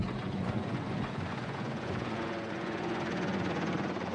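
Light mustering helicopter flying low, its rotor beating and engine running steadily. From about one and a half seconds in, a steady hum of several pitches holds over the rotor noise.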